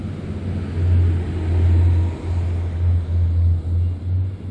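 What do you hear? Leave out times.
Trenord ATR 125 diesel multiple unit pulling away from a station: its diesel engine runs hard under load with a strong low hum and rumbling wheel noise as it accelerates past.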